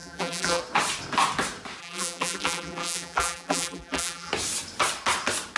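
A plastic bench scraper scraping a marble countertop in quick repeated strokes, about three a second, clearing up flour and scraps of dough.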